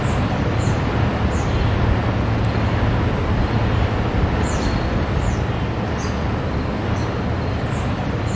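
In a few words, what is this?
ambient noise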